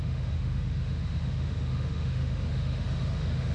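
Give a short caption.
Freight train led by two diesel locomotives approaching and passing close by: a steady low rumble that grows gradually louder as they draw near.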